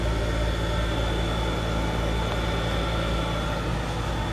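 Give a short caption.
Steady low drone of a KiHa 183 diesel railcar standing idle, heard from inside the car.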